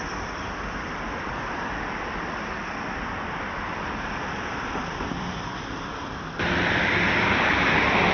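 Steady outdoor traffic noise by a road. It jumps louder and brighter at a cut about six and a half seconds in.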